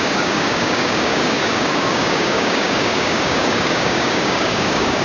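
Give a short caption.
Water pouring over a dam spillway: a steady, unbroken rush of white water.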